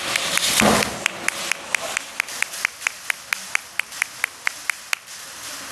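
A rapid, very even series of short sharp clicks, about four to five a second, with a single duller knock about a second in.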